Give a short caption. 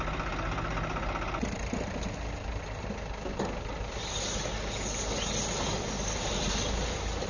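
Diesel tractor engines running.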